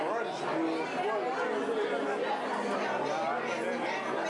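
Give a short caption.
Many people talking over one another, a steady hubbub of indistinct conversation in which no single voice stands out.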